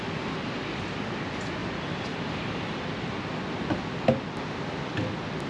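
Steady wind noise rushing on the microphone, with a sharp thump a little past four seconds in and a couple of lighter knocks as the Onewheel Pint board is set down on a table.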